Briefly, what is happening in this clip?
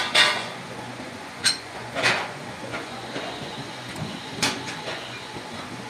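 Metal moulding flasks and pattern pieces knocking and scraping against each other as they are handled.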